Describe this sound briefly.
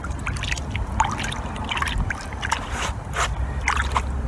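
Water sloshing and dribbling as a gold pan is dipped and swirled in a tub of water and gold concentrates are washed by hand, with many small, irregular splashes.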